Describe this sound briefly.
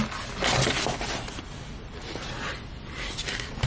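Packaging being handled inside a cardboard box: irregular knocks and scrapes with rustling plastic as plastic-sleeved packs of braiding hair are taken out.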